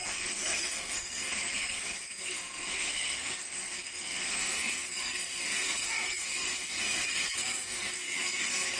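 Electric commuter train running along the platform, a steady loud rush of wheels on rail that swells and eases, with a few sharp clicks.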